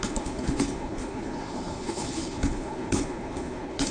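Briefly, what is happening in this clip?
Typing on a computer keyboard: irregular runs of keystroke clicks with short pauses between them, over a faint steady hum.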